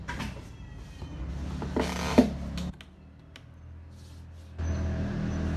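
Cardboard box flaps being pulled open, rubbing and scraping, with a sharp snap about two seconds in. A steady low hum with a hiss comes in about four and a half seconds in.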